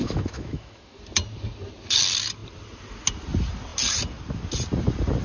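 Hand ratchet clicking in short runs while bolts on an engine's cylinders are undone, with irregular small metallic ticks of tool on bolt. Two brief, louder rasping bursts come about two and four seconds in.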